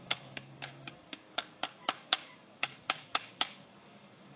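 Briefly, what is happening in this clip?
Farrier's hammer tapping on a horseshoe and its nails at a horse's hoof.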